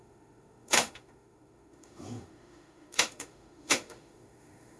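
Transport controls of an Akai GX-260D reel-to-reel tape deck clicking as the buttons are pressed and the mechanism engages: a sharp click about a second in, a softer knock a little after two seconds, then a quick double click and one more sharp click near the end.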